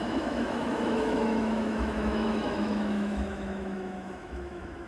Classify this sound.
Sound effects > Vehicles